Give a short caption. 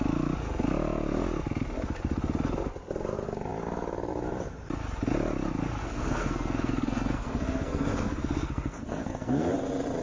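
Yamaha YZ250F single-cylinder four-stroke dirt bike engine under way at low speed, its revs rising and falling in repeated throttle blips.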